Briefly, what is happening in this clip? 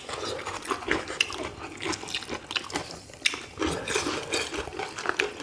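Several people eating crispy fried chicken drumsticks: irregular crunching bites into the crust and wet chewing.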